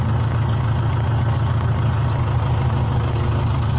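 Farm tractor's diesel engine running steadily as it pulls a cultivator through rows of young corn, hilling soil onto the rows.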